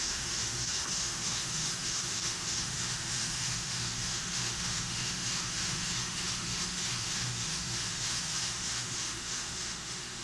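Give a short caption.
Coffee beans tumbling in the rotating drum of a Probat GG150 roaster during a roast: a steady hissing rustle with a fast, even pulse, over a low hum from the roaster's motors and fan.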